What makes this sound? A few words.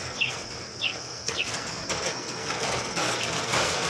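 bird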